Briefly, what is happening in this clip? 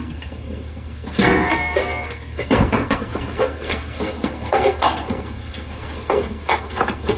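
Metal clinks, knocks and scrapes from hooking a steel coil tub suspension spring onto a Maytag Performa washer's frame with a spring tool.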